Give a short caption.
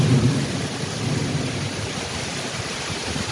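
Heavy thunderstorm rain pouring steadily as gusty wind tosses the trees.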